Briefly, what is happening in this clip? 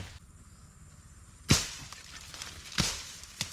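Bolo (itak) blade, made from an old chainsaw guide bar, chopping brush.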